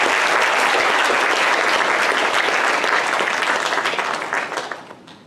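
Audience applauding: many hands clapping, loud and steady for about five seconds, then dying away.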